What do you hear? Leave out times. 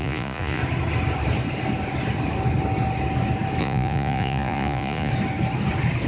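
City route bus driving at steady speed, heard from inside the cabin: a steady rumble of engine and road noise.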